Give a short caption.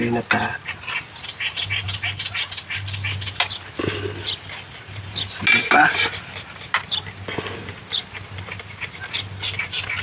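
A metal spoon clinks and scrapes against metal cooking pots and a plate as rice and stew are dished out.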